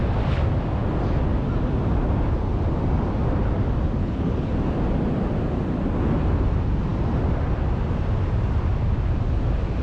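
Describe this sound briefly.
Pacific surf washing and breaking around the wader, under steady wind buffeting on the microphone.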